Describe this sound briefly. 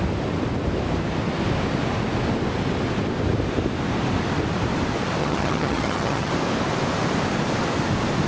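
Steady loud rush of whitewater in a mountain river's rapids.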